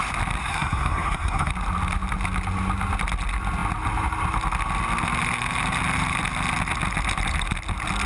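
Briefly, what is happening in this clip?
Racing go-kart engines running hard in a close pack, the nearest engine's pitch rising and falling with the revs through the corners.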